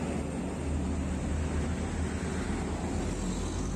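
Steady rushing roar of the gas burners firing under martabak pans, over a low rumble that settles into a steadier deep hum about three seconds in.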